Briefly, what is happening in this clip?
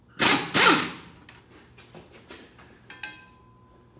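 Pneumatic air ratchet with a swivel socket running out the three 15 mm bolts that hold a GM transfer case encoder motor.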